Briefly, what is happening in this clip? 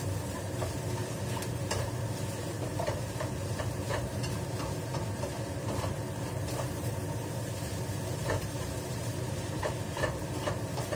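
Chicken, onion and egg fried rice being stir-fried in a pan: a spatula scraping and clicking against the metal over a steady sizzle and hum.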